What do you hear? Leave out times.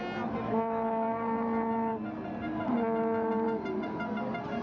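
Vuvuzelas blown by a football crowd.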